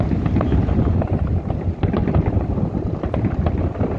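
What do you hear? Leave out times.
Fireworks going off in a dense barrage: a continuous low rumble of bursting shells with frequent sharp bangs and crackles.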